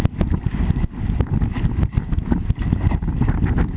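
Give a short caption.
Wind buffeting a boat-mounted camera's microphone while a sailing dinghy's hull slaps through choppy water: a steady low rumble broken by frequent knocks, with a few sharper knocks.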